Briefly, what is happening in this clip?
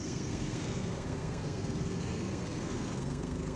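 Kart engine running hard, its pitch rising and falling again and again as the kart accelerates on the straights and slows for corners.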